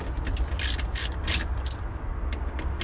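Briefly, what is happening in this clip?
Hand tools and plastic parts handled at a car battery's terminals and wiring: a quick irregular run of sharp clicks and rattles from the ratchet and the plastic connector being unplugged.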